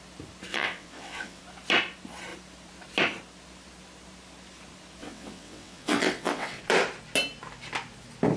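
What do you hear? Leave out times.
Kitchen knife cutting mushrooms and carrot on a wooden cutting board.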